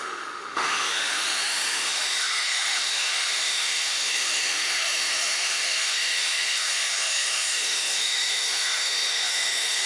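Angle grinder grinding the welded top edge of a mild steel plate anvil: a steady whine over the harsh hiss of the disc on steel. It comes in at full level about half a second in, its pitch rising briefly as it settles, and cuts off suddenly near the end.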